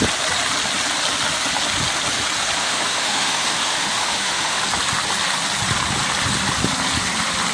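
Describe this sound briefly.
Water pouring off artificial rock waterfalls and splashing steadily into a pool.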